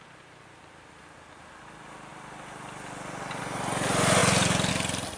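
A motor vehicle drives past. Its engine and road noise grow louder to a peak about four seconds in, then fade.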